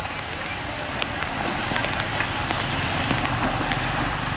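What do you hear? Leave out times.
Floodwater running into a street storm drain, with traffic passing on the wet road.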